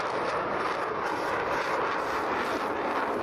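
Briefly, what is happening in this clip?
A Lockheed Martin F-35 Lightning II jet fighter, its single Pratt & Whitney F135 afterburning turbofan making a loud, steady rushing jet noise as it flies overhead in a display.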